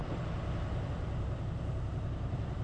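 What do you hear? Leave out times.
Semi truck driving, heard from inside the cab: the engine's steady low rumble mixed with road noise.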